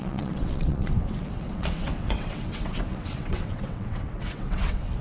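Irregular light clicks and taps of hands working on parts in a car's engine bay, over a steady low rumble.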